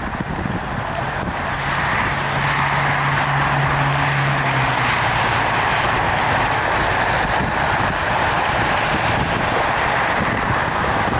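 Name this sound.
airport traffic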